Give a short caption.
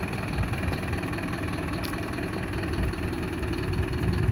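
Mercedes-Benz Atego 822's four-cylinder diesel engine idling steadily.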